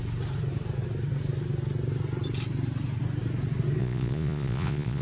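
A motor vehicle engine running steadily off-camera, a constant low hum, with a brief high click about halfway through.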